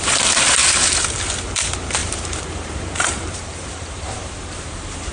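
Dry twigs and fallen branches snapping and crackling underfoot: a sharp snap at the start, a burst of crackling about half a second in, then single snaps twice more.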